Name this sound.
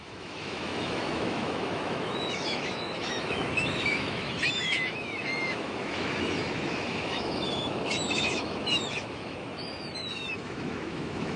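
ocean waves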